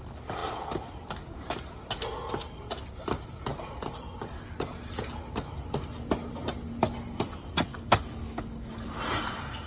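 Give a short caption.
Burpees and push-ups on push-up handles on a concrete patio: scattered light knocks and taps of the handles and body movement.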